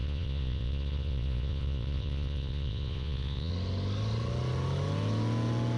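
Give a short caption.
Kitfox III light aircraft's engine and propeller going to takeoff power.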